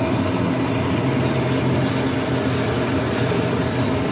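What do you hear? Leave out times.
Metal lathe running steadily with a piston spinning in its chuck: an even mechanical hum with several steady tones from the motor and gearing.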